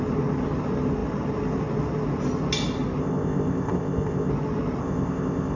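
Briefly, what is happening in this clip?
Steady machine hum in a forge shop while a screw press stamps a maker's touch mark into a knife blade.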